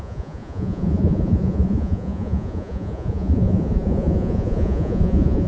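Rolling thunder: a low rumble that starts suddenly about a second in, eases briefly, then swells a second time, over a steady background hiss.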